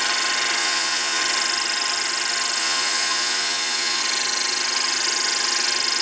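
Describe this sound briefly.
Mini lathe running steadily while a diamond burr spinning in the chuck grinds a slot into a steel shell holder, a steady machine hum with thin whining tones under a constant high hiss from the cut.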